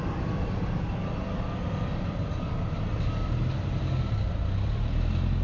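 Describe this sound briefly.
Street traffic.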